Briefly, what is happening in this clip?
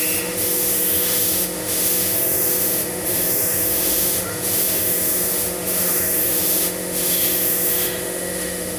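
Compressed-air spray gun hissing steadily as it sprays wood sealer, over a steady hum from the air compressor.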